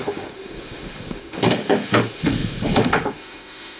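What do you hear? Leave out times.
Clicks and scraping of the plastic drain-pump access cover on a Hisense front-loading washing machine being prised open by fingernail.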